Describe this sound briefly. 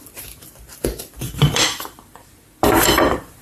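Hands pressing and patting pizza dough flat on a granite countertop.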